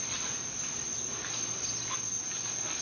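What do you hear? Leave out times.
A steady, high-pitched insect drone, as of cicadas or crickets, with a few scattered light cracks and rustles as cut branches are handled.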